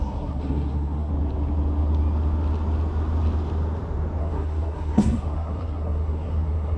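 Steady low rumble, with one sharp knock about four and a half seconds in.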